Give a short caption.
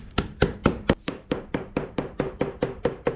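Abalone flesh being pounded to tenderise it.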